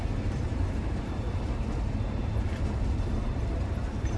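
Steady engine and road rumble heard from inside the cab of a bus cruising at high speed on a highway.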